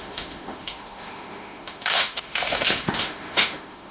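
Foil wrapper of a hockey card pack being torn open and crinkled, in several short rustling bursts from about two seconds in, after a few faint ticks.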